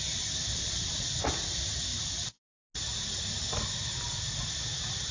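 Steady high-pitched drone of insects in the trees, over a low rumble of wind on the microphone, with a single sharp click about one and a half seconds in. The sound cuts out completely for about half a second midway.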